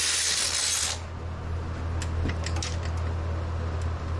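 A handheld cordless drill runs steadily and stops about a second in, followed by a few light metallic clinks of tools and parts.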